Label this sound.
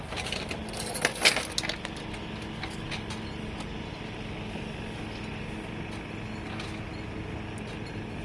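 handling noise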